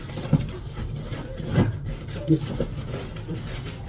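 Clear plastic wrapping rustling and crinkling as it is handled, with a few sharper crackles.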